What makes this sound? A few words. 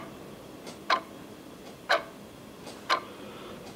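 alarm clock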